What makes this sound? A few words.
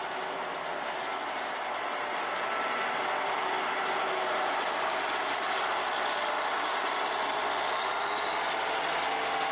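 tractor engine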